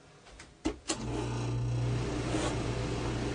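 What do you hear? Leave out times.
A few knocks.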